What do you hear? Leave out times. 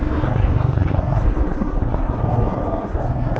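Off-road motorcycle engine running steadily as the bike creeps over a rocky trail, with occasional knocks and rattles from the bike over the stones.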